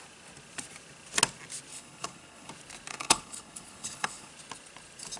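Plastic RV power inlet and cord plug being handled and fitted into the metal inlet housing: a scatter of sharp clicks and knocks, the two loudest about one and a half seconds in and a little past three seconds.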